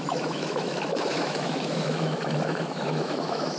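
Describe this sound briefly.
River water running and lapping, with scattered small clicks and splashes.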